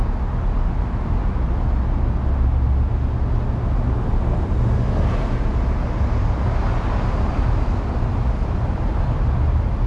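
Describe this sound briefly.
Steady low rumble of idling vehicles in a traffic queue stopped at a red light, with a few faint swells of other traffic passing.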